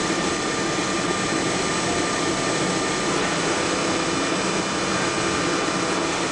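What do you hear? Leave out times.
CNC lathe's live-tooling spindle milling a hexagon part: a loud, steady machining whir with a few constant high tones.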